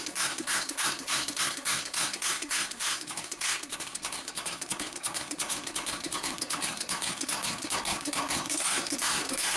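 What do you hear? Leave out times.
1913 Stickney 1 3/4 HP hit-and-miss engine running.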